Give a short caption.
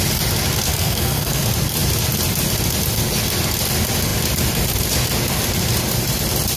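Electric arc welding on steel.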